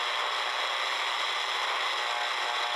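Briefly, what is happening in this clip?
Shortwave static from a Redsun RP300 receiver's speaker as it is tuned between stations at the top of the 49 meter band: a steady hiss with faint whining tones through it. The band is noisy, which the owner puts down to breakthrough from the city's FM stations.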